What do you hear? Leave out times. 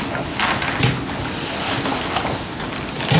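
A few soft knocks and rustles of a shirt being ironed: the clothes iron moved and set down on the ironing board, and the fabric handled.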